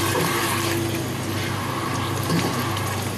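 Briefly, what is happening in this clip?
A silicone spatula stirring thick chicken curry in a non-stick pot: faint wet sounds of the gravy with a few light knocks, over a steady low hum.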